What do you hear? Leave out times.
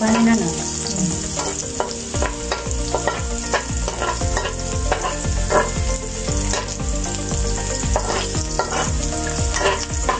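Chopped garlic sizzling in hot oil in a dark pan, stirred with a spatula that scrapes and taps against the pan over and over.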